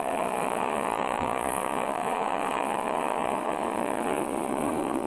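A formation of nine Canadair CT-114 Tutor jets flying past, making a loud, steady jet engine roar with a faint rising whine about two seconds in.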